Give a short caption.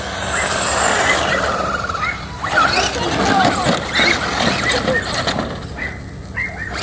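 Radio-controlled trucks' motors whining as they are driven, rising and falling in pitch as they speed up and slow.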